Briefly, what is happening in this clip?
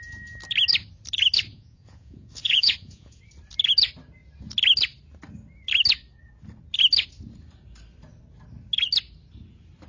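Prenjak calling.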